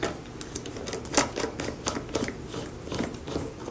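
Plastic bump head knob being pressed in and screwed onto a Ryobi string trimmer head by hand: irregular small plastic clicks and rubbing as it turns against its spring.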